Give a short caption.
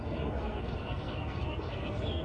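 Many songbirds chirping and singing in a dense chorus of short, quick notes over a steady low rumble.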